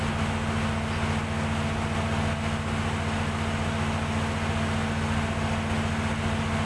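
Perkins diesel generator set running at a steady speed, an even engine note that does not change.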